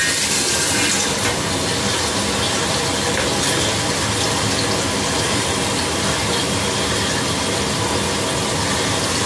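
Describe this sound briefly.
Hot fat sizzling and spattering in a covered steel wok on a gas burner.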